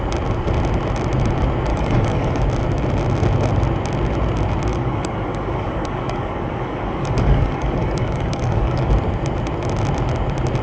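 Car cabin noise while driving, picked up by a dash camera's microphone: a steady low rumble of engine and tyres on a snowy road, with scattered sharp clicks throughout.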